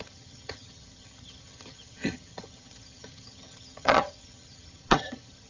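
A few scattered sharp knocks and clicks over a faint low hum. The loudest knock comes about three and a half seconds in, and another follows a second later.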